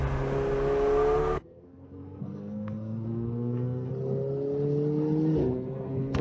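McLaren 720S twin-turbo V8 heard from inside the cabin, first easing off with falling pitch. After an abrupt cut in the recording it accelerates with steadily rising pitch and shifts up near the end.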